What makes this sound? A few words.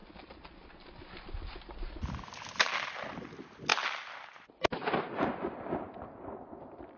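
shotgun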